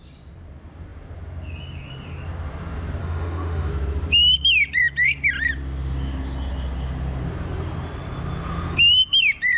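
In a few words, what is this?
thrush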